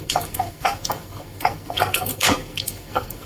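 Metal spoon spreading a thick yogurt sauce over cauliflower steaks on a parchment-lined baking tray: faint, irregular wet clicks and soft taps.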